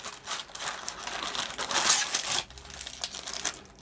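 A cardboard Topps baseball-card box being torn and pried open by hand, a crackling, crinkling rip of card stock that is loudest about one and a half seconds in.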